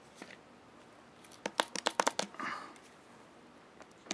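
Cleaning supplies being handled on a cloth-covered table: quick clusters of sharp plastic clicks and clatter about one and a half seconds in and again near the end, with a short rustle of a cleaning rag in between.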